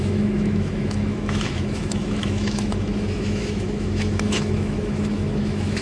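A steady low motor hum, with scattered sharp clicks and crackles from a straw fire burning under a cooking pot; a couple of louder clicks come near the end.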